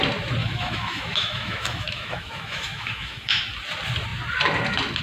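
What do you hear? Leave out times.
Baby monkeys clambering on a curtain and its metal curtain rail: a few sharp knocks and faint rustling.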